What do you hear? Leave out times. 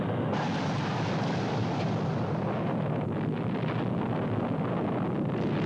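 Continuous rumbling roar of an atomic bomb blast on an old test-film soundtrack, a steady noisy din with no separate bangs.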